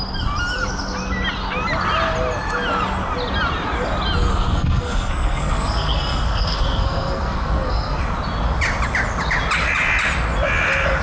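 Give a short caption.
Birds calling and chirping around a pond, many short calls scattered throughout, over a steady low rumble.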